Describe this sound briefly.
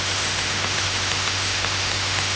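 Steady hiss with a low hum underneath: the background noise of an old black-and-white film's soundtrack.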